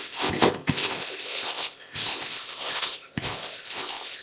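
Hand kneading raw chicken mince in a plastic bowl: wet squelching and slapping in repeated strokes, about one a second.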